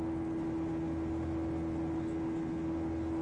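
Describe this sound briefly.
Cabin noise of a Boeing 737-800 in flight, heard by the window over the wing.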